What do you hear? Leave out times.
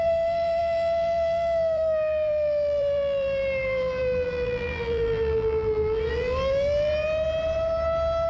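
Federal Signal Thunderbeam (RSH-10) outdoor warning siren, which has a broken reflector disc, sounding a slow rise-and-fall wail of the attack signal.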